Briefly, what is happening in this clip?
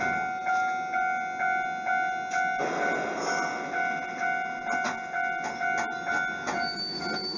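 A Hankai Tramway Mo 351-type tram passing close by over a flat track crossing.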